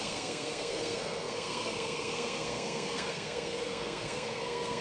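Steady rushing background noise with a constant, unchanging mid-pitched hum running through it, and a few faint ticks.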